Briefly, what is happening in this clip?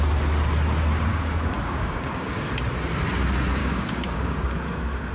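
Scattered light metallic clicks and scrapes of a screwdriver working the pins out of a Honda Spacy scooter's centrifugal clutch shoe assembly, over a steady low rumble of road traffic.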